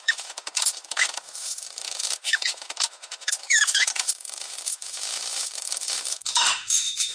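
Short metal squeaks and scrapes from an Audi 2.0 FSI engine's main bearing cap being wiggled loose from its tight seat in the block, a string of brief squeaks with a cluster of chirpy, wavering squeals about three and a half seconds in.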